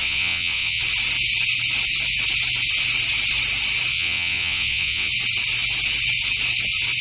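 Compressed air slowly leaking from an air tank: a steady, even hiss.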